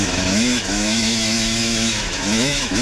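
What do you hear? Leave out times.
Husaberg enduro motorcycle engine revving up and down under throttle as the bike climbs a rocky trail, with knocks and clatter from the chassis over the rocks.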